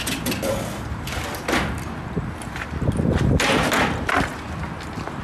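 Wooden pallets being heaved onto a box truck's cargo floor: scattered knocks of wood on wood, then two heavy thuds about three and a half seconds in, half a second apart.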